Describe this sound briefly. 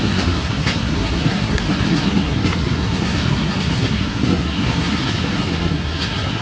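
Broad-gauge bogie oil tank wagons of a freight train rolling past close by: a steady rumble with the wheels clattering over rail joints.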